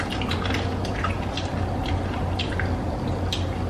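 Wet mouth clicks and lip smacks, a few every second, from people working a piece of a very hot chili chip around their mouths as the heat builds, over a steady low hum.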